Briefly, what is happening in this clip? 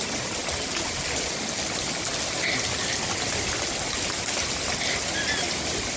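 Heavy rain falling steadily, a constant hiss made of many small drop impacts.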